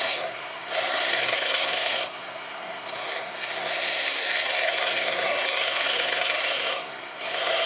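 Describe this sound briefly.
A turning tool cutting a golden cypress blank spinning on a wood lathe.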